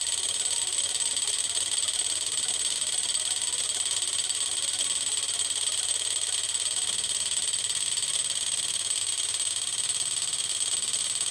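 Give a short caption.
Homemade thermoacoustic Stirling engine running.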